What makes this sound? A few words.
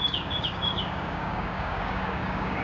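bird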